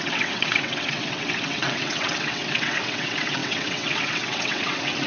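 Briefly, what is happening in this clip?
Battered razorfish pieces deep-frying in a pan of hot oil: a steady, dense sizzle and crackle.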